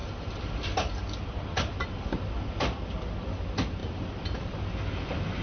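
A heavy cleaver chopping marinated goose on a thick round wooden chopping block: four sharp chops about a second apart, with lighter taps between. Under the chops runs a steady low hum.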